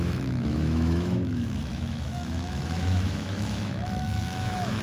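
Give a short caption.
Several four-cylinder demolition derby cars' engines revving hard at once, their pitch rising and falling over a steady din.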